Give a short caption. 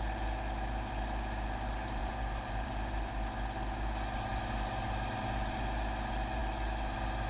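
County 1454 four-wheel-drive tractor's diesel engine running steadily under load while pulling a four-furrow reversible plough, heard close up beside the engine. The engine note holds constant throughout.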